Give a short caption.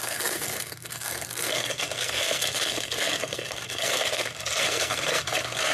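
Plastic packaging crinkling and rustling irregularly as it is handled and opened by hand.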